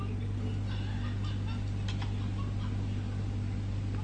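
Steady low electrical hum, with faint short chirps scattered through it.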